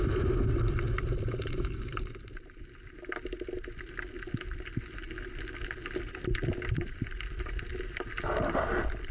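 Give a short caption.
Underwater sound picked up by a diver's camera.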